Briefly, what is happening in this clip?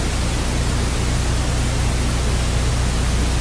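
Airbus A400M turboprop engines running steadily while the aircraft taxis: an even, loud hiss with a low hum underneath.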